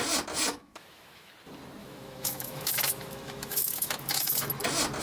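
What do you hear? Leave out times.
Keys jangling and clicking over the steady low hum of a car.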